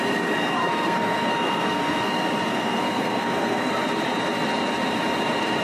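Aluminium foil printing machine running: a steady, even machine noise with a constant high whine held throughout.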